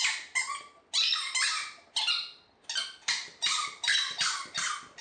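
Squeaker ball from inside a plush toy squeaking over and over as a dog chews it, two to three short high-pitched squeaks a second with a couple of brief pauses.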